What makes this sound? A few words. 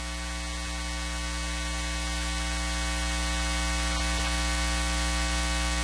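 mains hum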